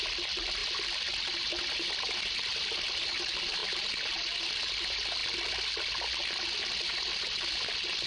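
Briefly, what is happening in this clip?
A jet of water from a pipe splashing steadily and loudly into the surface of a pond.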